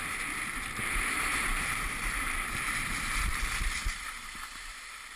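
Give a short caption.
Skis scraping and carving on packed snow with wind rushing over a GoPro during a fast downhill slalom run.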